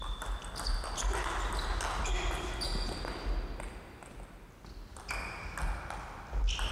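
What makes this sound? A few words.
table tennis ball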